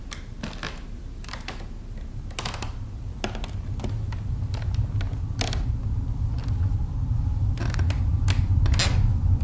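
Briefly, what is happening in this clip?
Scattered, irregular clicks and taps.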